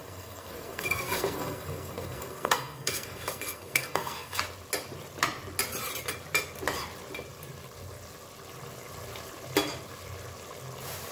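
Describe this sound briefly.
Metal spoon stirring and scraping in a cooking pot.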